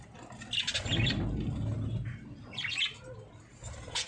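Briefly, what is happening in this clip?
A flock of budgerigars chirping in short, scattered calls.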